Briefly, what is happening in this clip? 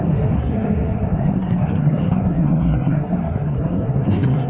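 Bus engine and road noise heard from inside the passenger cabin: a steady low drone, with a few brief clattering knocks along the way.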